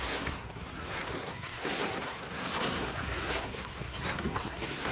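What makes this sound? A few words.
wind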